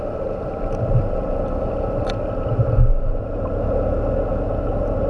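Underwater sound through a GoPro Hero3+ waterproof housing: a steady low rumble with a constant hum, typical of a nearby boat's engine heard through the water. Two low swells of water noise come about one and three seconds in, with a single sharp click a little after two seconds.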